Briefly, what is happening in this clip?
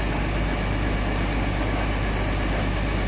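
Excavator engines running steadily under load, with a few short sharp knocks.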